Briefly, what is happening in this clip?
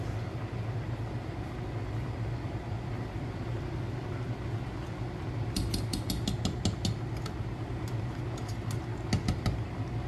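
Steady low mechanical hum over a stainless-steel pot of coconut milk simmering on the stove.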